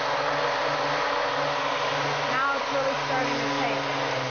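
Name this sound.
blender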